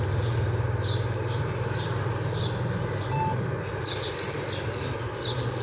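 Small birds chirping in short falling notes, a few every second, faint over a steady low hum.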